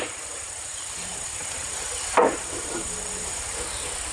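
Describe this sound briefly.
Insects buzzing steadily and high-pitched throughout.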